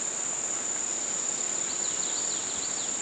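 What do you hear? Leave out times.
Insects, crickets by the sound, keep up a steady high-pitched trill.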